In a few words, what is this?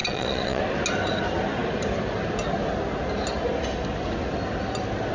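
cutlery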